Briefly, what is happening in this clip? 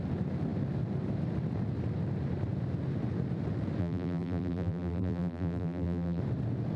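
Honda VFR750's V4 motorcycle engine running steadily while riding, mixed with wind rushing over the microphone.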